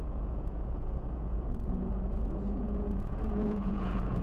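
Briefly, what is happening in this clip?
Steady low engine and road rumble of a moving vehicle, heard from inside its cab through a dashcam.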